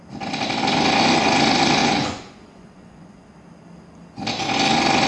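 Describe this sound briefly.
A sleeping person snoring heavily.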